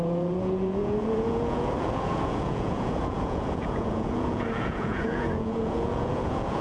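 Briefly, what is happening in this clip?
Audi convertible's engine accelerating hard through the gears, its pitch rising and falling back in steps, under heavy wind and road noise on the outside-mounted microphone.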